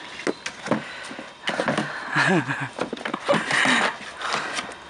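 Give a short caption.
Wolfdog puppies clambering over a hollow plastic toy: scattered knocks and scrapes of paws and bodies on plastic.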